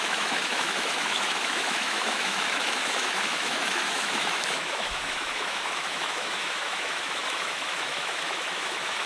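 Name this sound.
stream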